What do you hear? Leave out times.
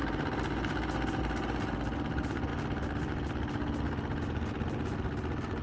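Kubota two-wheel tractor's single-cylinder diesel engine running steadily under load with a fast, even knock, as it strains to pull a loaded trailer out of mud.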